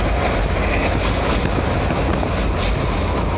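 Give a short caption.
Steady in-cab road noise of a vehicle cruising at highway speed: a low engine and tyre rumble with wind noise over it.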